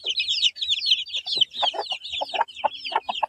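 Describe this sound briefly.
A brood of Aseel chicks peeping constantly in a dense, rapid, high chorus.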